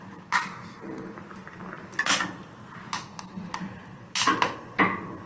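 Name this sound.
wood stove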